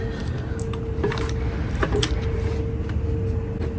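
A faint steady hum with a few light clicks and taps as hands handle a motorcycle battery in its tray.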